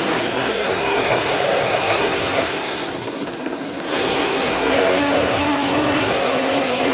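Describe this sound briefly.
Stihl HS45 hedge trimmer's two-stroke engine running at high throttle while cutting a hedge, its pitch dipping and climbing back several times as the throttle is eased off and reopened. It is running well with its ignition coil reinstalled and its air gap set.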